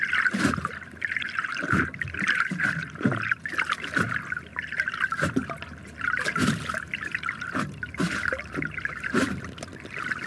3-channel live mix with a pair of DPA 4060s and a JrF hydrophone. Recorded with a Sound Devices MixPre-3.
United Kingdom